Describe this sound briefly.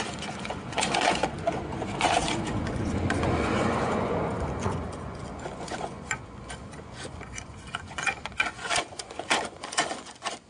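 Hard plastic clicking, rattling and scraping from a toy garbage truck's side-loader arm worked by hand as it grips and tips a small toy trash cart.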